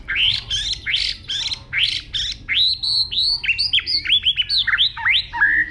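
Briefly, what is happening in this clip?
White-rumped shama singing: long phrases of rapid, sweeping whistled notes.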